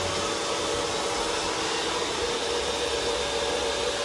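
Steady whirring drone of a motor or blower running, with a faint steady hum tone in it.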